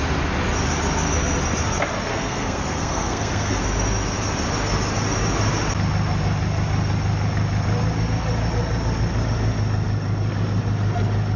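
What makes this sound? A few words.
engine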